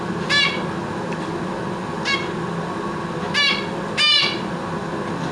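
Female zebra finch giving four short calls, spaced irregularly, with the last two close together and the loudest near the end.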